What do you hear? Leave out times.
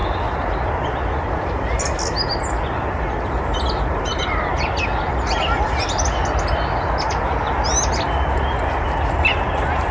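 Wild birds chirping and calling, many short high notes scattered throughout, over a steady low outdoor rumble.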